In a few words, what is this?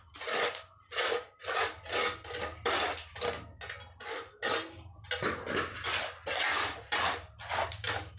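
trowel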